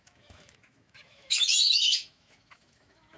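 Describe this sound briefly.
Zebra finches feeding in a plastic seed tray: about a dozen short, irregular bursts of rustling and scratching as they pick and scatter seed, with quiet between.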